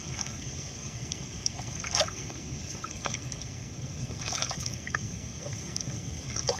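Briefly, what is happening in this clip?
Hands groping and sloshing in a small pit of muddy water, feeling for fish caught in a dug-hole trap: scattered short splashes and sloshes.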